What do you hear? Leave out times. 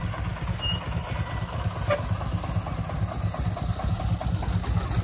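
Single-cylinder diesel engine of a sand-laden công nông three-wheeled farm truck chugging as it drives up close.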